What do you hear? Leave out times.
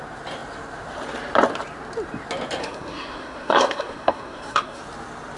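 Metal tongs clacking against a Weber kettle grill's grate and an aluminium foil pan as potatoes are lifted off: about five short, sharp clacks spread out.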